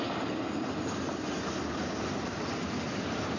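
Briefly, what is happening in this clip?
Double-stack intermodal freight train passing close by: steel wheels clacking over the rails and the well cars rattling steadily.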